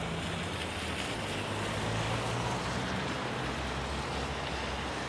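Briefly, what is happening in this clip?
Traffic on a rain-wet city street.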